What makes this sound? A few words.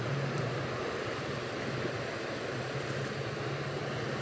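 engine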